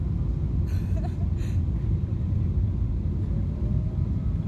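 Steady low rumble of a Boeing 777-200's engines and airflow inside the passenger cabin on short final, with a short hiss about half a second in.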